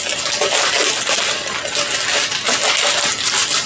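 Thin plastic packaging bag crinkling and rustling in irregular crackles as it is worked open by hand and a drone propeller guard is pulled out of it.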